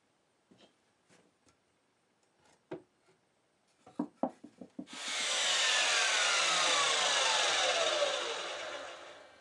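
Wooden boards knocking together as one is pulled from a leaning stack. Then a sliding compound miter saw starts with a sudden loud rush, cutting a thick wooden board, and its whine falls steadily in pitch as the blade spins down and fades.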